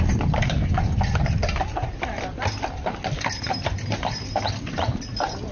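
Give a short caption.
Hooves of a pair of draft horses clip-clopping on an asphalt street at a walk as they pull a carriage, in a steady irregular run of sharp strikes.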